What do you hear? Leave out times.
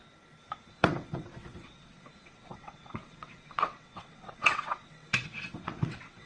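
Scattered, irregular plastic clicks and taps from a Makita BL1813G 18 V battery pack's plastic case and cell holder being handled and pried with a plastic pry tool as the cell pack is worked out of the housing.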